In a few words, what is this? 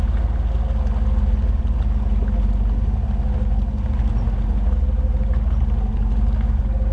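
jeep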